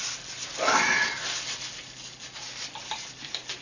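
A man blowing his nose into a tissue, with a loud blow about a second in.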